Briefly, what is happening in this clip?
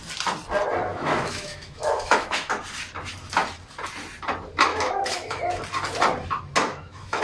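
Scattered taps, knocks and clicks of hand tools and hardware on an aluminium sliding-door frame being fitted.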